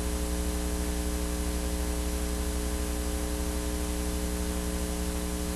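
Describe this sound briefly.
Steady electrical mains hum with hiss, unchanging through the picture cuts: noise on the recording rather than the sound of the filleting machine.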